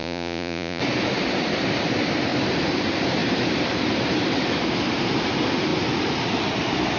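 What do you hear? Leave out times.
Rushing water of a rocky stream, a steady, unbroken noise.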